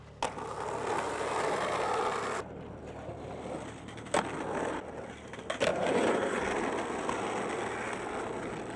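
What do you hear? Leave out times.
Skateboard wheels rolling over rough asphalt.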